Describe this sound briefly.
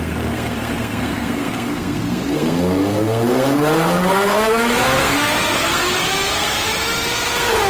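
Kawasaki ZX-6R inline-four through a custom short 4-1-1 exhaust on a dyno: a full-throttle pull.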